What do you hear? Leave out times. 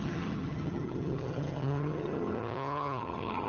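Sports car engine running hard on a track.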